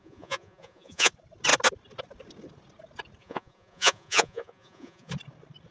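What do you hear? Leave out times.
Sharp wooden knocks and taps at irregular intervals, several in close pairs, as plywood cabinet pieces are handled and set against each other, with faint rustling and scraping between them.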